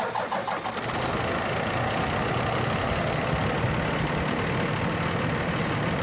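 Cummins ISX inline-six diesel truck engine firing up, uneven for the first second or so and then settling into a loud, steady idle: its first start after an oil and filter change.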